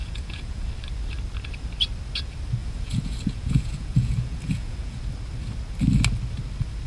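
A stick stirring and poking through a doused campfire's wet embers and charred wood, making irregular scrapes and knocks, with one sharper crack about six seconds in. The fire is being raked over to make sure it is out.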